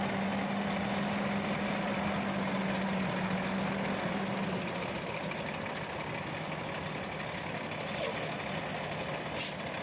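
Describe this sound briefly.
Caterpillar C13 six-cylinder diesel in a Peterbilt 387 semi truck starting up and running steadily.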